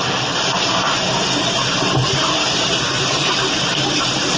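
Kitchen faucet running steadily into a stainless steel sink as bell peppers are rinsed by hand under the stream. A brief knock comes about two seconds in.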